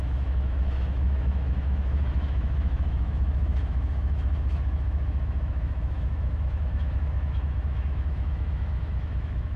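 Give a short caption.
Canadian Pacific GE diesel-electric locomotives and coal hoppers of a moving freight train: a loud, steady low engine drone with wheels on rail.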